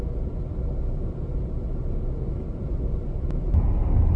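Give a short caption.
Steady low rumble of a car driving, with road and engine noise.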